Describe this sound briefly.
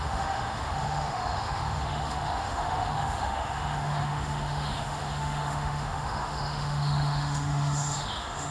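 Small flock of Lawrence's goldfinches twittering: a continuous stream of short, quick, high chips and notes over a steady low hum.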